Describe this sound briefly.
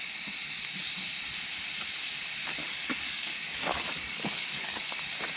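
Campfire burning.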